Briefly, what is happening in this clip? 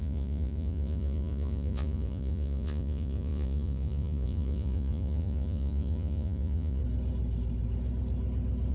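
Turbocharged 351 Windsor V8 of a 1995 Mustang running while the car is driven, heard from inside the cabin.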